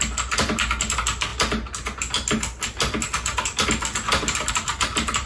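Fast typing on a budget computer keyboard: a dense, steady run of key clicks.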